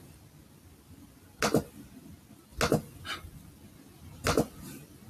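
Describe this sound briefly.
Computer mouse clicking.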